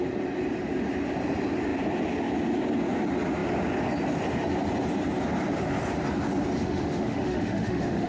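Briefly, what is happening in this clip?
Autorack freight cars rolling past at close range: a loud, steady rumble of steel wheels on the rails.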